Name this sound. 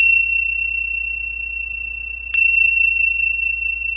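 bell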